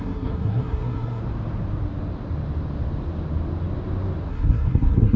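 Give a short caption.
BMW M340i's B58 turbocharged 3.0-litre inline-six, with a catted downpipe and otherwise stock exhaust, revving hard as the car pulls away.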